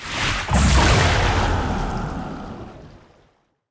Water Elemantal Magic Skill
elemantal, game-sound, magic, magical, magician, rpg, skill, spell, water, wizard